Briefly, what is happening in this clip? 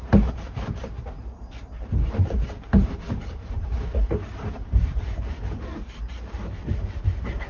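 Irregular rubbing and scraping with scattered light knocks and clicks throughout.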